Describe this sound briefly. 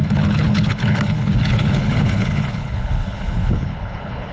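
Diesel engine of a 42-horsepower LS compact loader tractor running steadily as it moves through snow.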